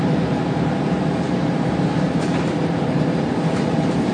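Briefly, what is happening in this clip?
Scania single-deck bus engine heard from inside the passenger saloon.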